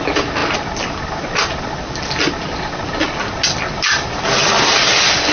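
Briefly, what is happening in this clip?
Close-up eating sounds.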